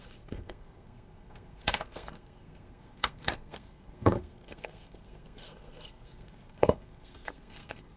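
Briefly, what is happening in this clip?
A Panini Immaculate Football card box being unwrapped and opened.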